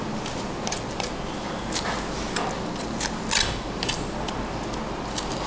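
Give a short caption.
Large kitchen knife cutting along the ribs and backbone of a raw suckling pig: a string of short, sharp clicks as the blade goes through rib cartilage and bone.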